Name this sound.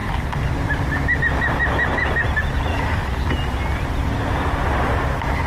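bird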